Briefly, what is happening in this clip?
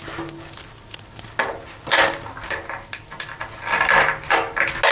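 Sandpaper being handled, folded and fitted around a wooden sanding drum: irregular crinkling and rustling of the stiff abrasive sheet, with scraping as its edges are pushed into the drum's slot.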